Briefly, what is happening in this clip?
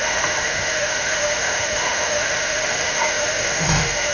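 Steady hiss of water running into a large aquarium.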